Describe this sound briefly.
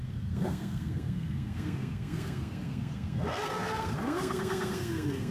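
Many motorcycle engines running together, with riders repeatedly blipping their throttles: overlapping revs rise and fall in pitch over a steady rumble of idling engines.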